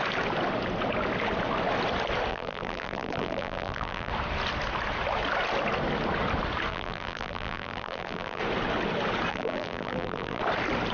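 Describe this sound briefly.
Kayak paddling.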